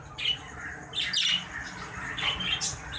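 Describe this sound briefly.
Caged exhibition budgerigars chattering and squawking in quick, dense bursts of chirps.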